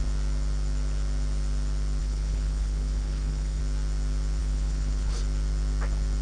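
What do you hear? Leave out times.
Steady low electrical mains hum with a buzzy stack of overtones.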